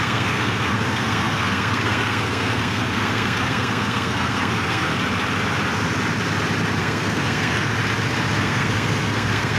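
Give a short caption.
Portable concrete mixer with a lift hopper, its engine running steadily with a low hum.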